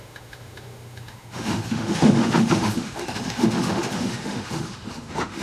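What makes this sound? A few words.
water splashing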